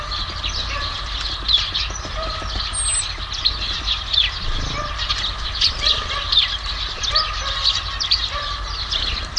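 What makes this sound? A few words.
songbirds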